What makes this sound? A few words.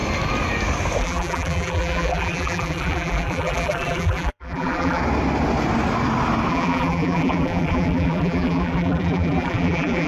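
wind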